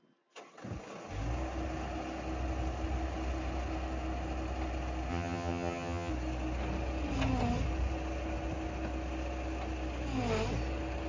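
Bobcat S185 skid steer's 61 hp diesel engine starting about half a second in and then idling steadily, its speed dipping briefly twice near the end.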